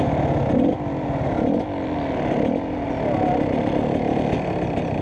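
Off-road dirt bike engine running at low speed with repeated throttle blips, about one a second, each falling back in pitch.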